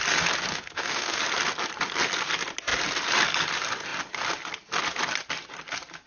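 Parchment paper crinkling and rustling as hands press a ball of bread dough down into the paper lining a frying pan, in long stretches with a few brief pauses.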